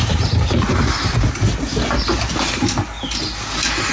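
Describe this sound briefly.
Pit bull puppies play-fighting and scuffling.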